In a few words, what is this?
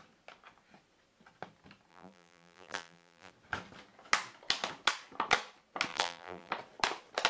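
plastic packaging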